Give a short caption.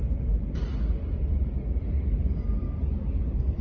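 Boeing 777-300 jet engines running during pushback.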